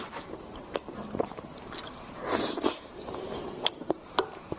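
Close-miked eating of soft mousse cake: wet mouth sounds in two short bursts, with several sharp clicks of utensils against the plate and dish as more cake is scooped.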